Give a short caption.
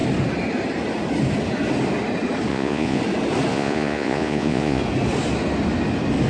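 A freight train of autorack cars rolling past at trackside: steady, loud noise of steel wheels running on rail, with a faint high wheel squeal above it.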